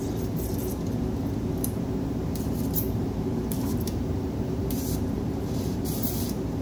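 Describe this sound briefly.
Small classroom Tesla coil running with a toroid fitted, its arc to a hand-held light bulb giving short, irregular bursts of high hiss and crackle over a steady low hum.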